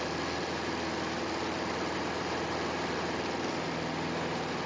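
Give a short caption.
Robin DR-400's four-cylinder piston engine and propeller at full take-off power, heard inside the cabin: a steady drone through the take-off run and lift-off.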